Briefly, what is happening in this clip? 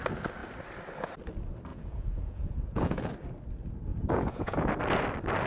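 Skateboard wheels rolling with a steady rumble on smooth concrete, broken several times by sharp clacks of the board striking the ground as the tail is popped and the board lands from frontside 180 attempts.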